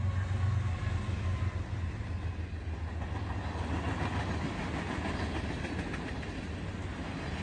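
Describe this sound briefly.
Freight train of covered hoppers and tank cars rolling past at speed: steady steel-wheel rolling noise with a rhythmic clickety-clack of the trucks over rail joints.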